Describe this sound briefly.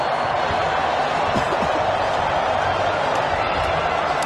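Steady noise of a large arena crowd.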